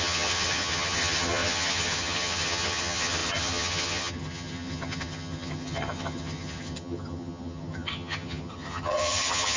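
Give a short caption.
Diced chicken breast sizzling in oil in a frying pan as it is turned with metal tongs.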